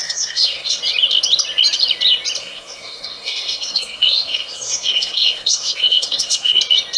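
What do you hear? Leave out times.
Vernal hanging parrot calling.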